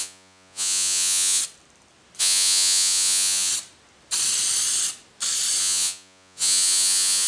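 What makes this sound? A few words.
spray can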